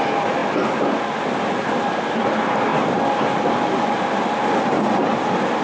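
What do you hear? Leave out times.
Interior running noise of a JR Kyushu 305 series electric multiple unit, heard in a motor car while the train runs between stations. Wheel and rail noise goes on steadily under a faint steady whine.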